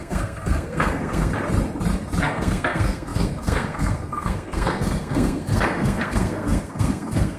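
Diesel engine of an ACE 14XW pick-and-carry crane running steadily, with a regular pulsing of about four beats a second.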